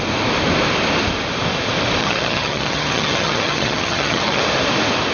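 Steady rush of flowing water that starts abruptly and fades out near the end.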